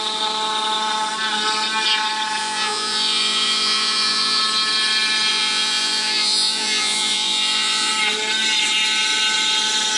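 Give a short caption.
Oscillating knife CNC cutting machine running as it cuts and engraves EVA foam: a steady buzz from the vibrating knife, with overtones that come and go as the cutting head moves along the contour.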